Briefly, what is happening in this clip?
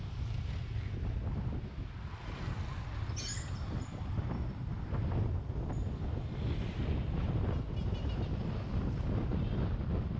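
Steady low rumble of wind on the microphone and road noise from a moving vehicle.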